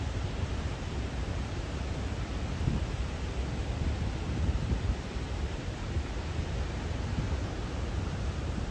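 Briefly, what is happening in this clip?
Steady roar of Niagara's Horseshoe Falls, a deep, even rush of falling water and spray with no breaks.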